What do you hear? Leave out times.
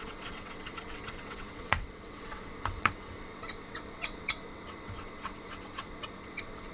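About a dozen light, irregular clicks and taps of small plastic and metal parts being handled while the multimeter's battery contacts are cleaned with isopropyl alcohol.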